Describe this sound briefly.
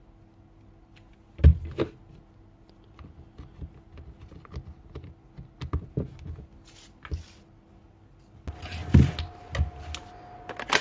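Clicks and knocks of plastic parts being handled as a Makita BHP451 cordless drill's housing is put back together.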